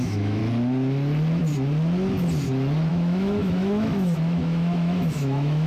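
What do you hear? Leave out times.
Turbocharged Chevrolet Chevette engine heard from inside the cabin, revving up and down again and again under hard throttle while drifting.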